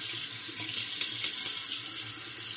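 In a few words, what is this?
water tap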